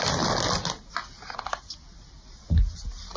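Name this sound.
plastic wrap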